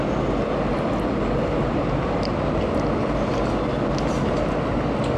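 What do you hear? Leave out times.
Electric fan running with a steady rushing noise, over scattered small clicks and smacks of eating by hand: fingers mixing rice on a plate and chewing.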